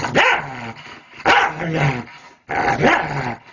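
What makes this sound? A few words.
dog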